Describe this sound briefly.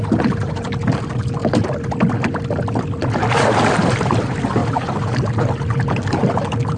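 Electric trolling motor on a fishing boat running with a steady whine, while small waves lap and slap against the hull.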